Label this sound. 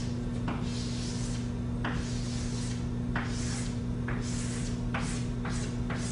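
chalk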